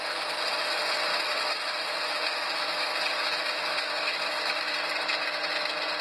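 Soya protein chunk extruder processing line running: a steady, dense mechanical noise as the freshly extruded chunks pour out.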